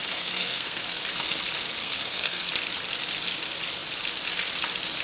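Steady hissing from the lit gas stove, with a few faint clicks as a spoon scoops curd from a plastic tub.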